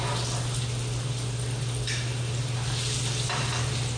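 Potatoes sizzling steadily in hot fat in a sauté pan, with two light clicks of metal tongs against the pan. A steady low hum runs underneath.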